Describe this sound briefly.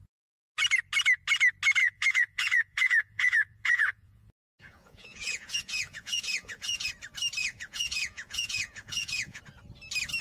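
Grey francolins calling.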